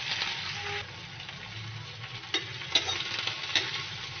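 Finely chopped onion sizzling in hot mustard oil in a metal kadai. The sizzle is strongest in the first second, then settles to a steady hiss. From about two and a half seconds in, a spatula stirring the onion gives a few sharp clicks and scrapes against the pan.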